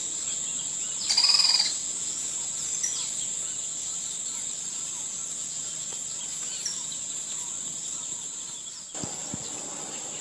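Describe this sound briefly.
Outdoor ambience.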